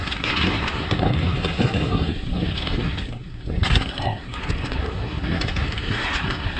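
Wind buffeting the microphone over the rumble and rattle of a mountain bike riding down a rough dirt trail, with a sharp knock about four seconds in and a short squeak just after it.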